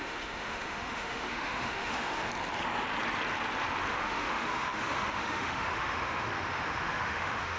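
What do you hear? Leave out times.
Road traffic on a wet road: car tyres hissing on the wet surface, swelling as vehicles pass, over a low engine rumble.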